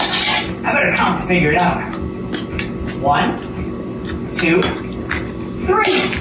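A metal spoon clinking and scraping on a ceramic plate while someone eats rice, a handful of short sharp clicks, the loudest two near the end. Short snatches of voice or babble come between them, with no clear words.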